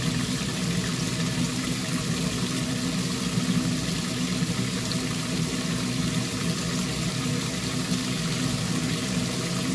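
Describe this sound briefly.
Water spraying into the stainless tub of a 1957 Blackstone 350 automatic washer and splashing onto a load of work pants, a steady unbroken rush with a low hum beneath it.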